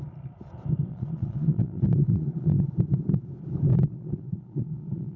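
Wind buffeting the microphone: a loud, uneven low rumble with irregular thumps, growing louder about half a second in.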